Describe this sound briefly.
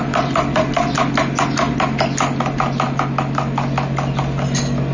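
A fork beating an egg mixture in a plastic bowl.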